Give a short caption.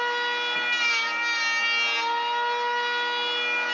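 Electric hand planer running with a steady high whine while shaving a wooden board.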